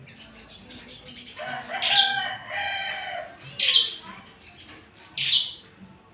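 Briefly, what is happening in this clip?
Caged songbirds giving sharp, high chirps.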